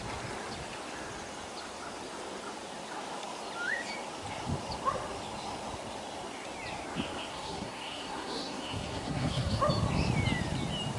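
Common (European) starling singing: a rambling string of short whistles, slurred notes and clicks, including a falling whistle about nine and a half seconds in. A low rumble rises and fades a little past the middle.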